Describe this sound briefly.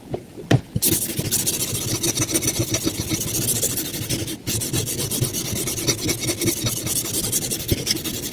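Sharpening stone on the guide rod of a Hapstone R2 sharpener, rasping back and forth along a clamped knife blade in rapid strokes, sped up threefold.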